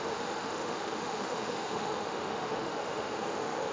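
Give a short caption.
Boeing 737-700's CFM56-7B turbofan engines running: a steady rush of jet noise with a faint whine over it.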